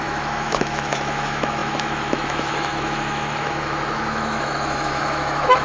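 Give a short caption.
Jeep Cherokee engine running at a low, steady crawl up a rutted dirt trail, growing gradually louder as the vehicle approaches. A few sharp clicks and knocks cut in along the way.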